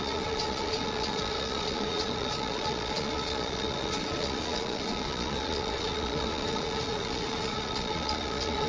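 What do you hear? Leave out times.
Tyre recycling line machinery running: a steady loud mechanical din with a constant whine and a dense fine rattle, from conveyors and a vibrating screen handling crumb rubber.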